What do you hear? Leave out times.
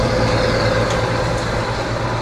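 Bizon Z056 combine harvester at work in a grain crop: the steady drone of its diesel engine mixed with the whirr of its cutting and threshing gear.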